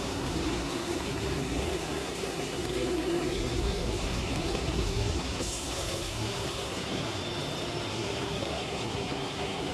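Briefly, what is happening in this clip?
Diesel engines of heavy-haul trucks running, a steady drone.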